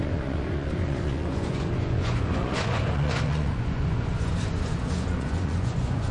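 A motor vehicle's engine running steadily, a low hum, with a few short clatters about two to three seconds in.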